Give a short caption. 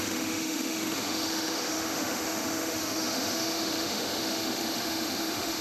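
Solo backpack mist blower's two-stroke engine running steadily at an even pitch, with the rush of air from its fan blowing spray mist out through the nozzle.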